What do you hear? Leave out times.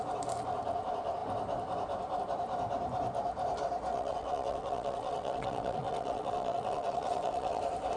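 Bachmann Climax G-scale model geared steam locomotive running, its Soundtraxx Tsunami sound decoder playing rapid, steady steam chuffing through the model's small onboard speaker.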